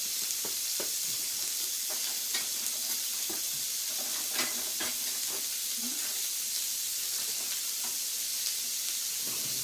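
Slices of meat sizzling steadily on an electric tabletop yakiniku grill plate, with scattered small pops and clicks throughout.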